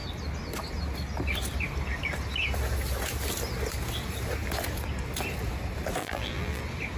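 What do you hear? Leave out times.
Wild birds chirping in short, scattered calls over a steady low rumble, with a few sharp clicks.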